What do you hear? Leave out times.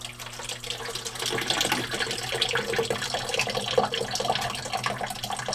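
Water draining out of a direct water-cooled GM 5.7-litre (350) marine engine block: a thin stream running steadily out of the open bottom drain port as the block is emptied for winterizing.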